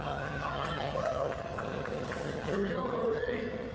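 A giant tractor tire lands on the floor with a single low thud about a second in, during a tire flip. Overlapping voices of onlookers carry on throughout.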